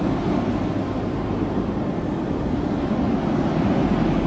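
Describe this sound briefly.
Seawater rushing and surging through an open hull door onto a ship's flooding lower deck, a loud, steady wash of water.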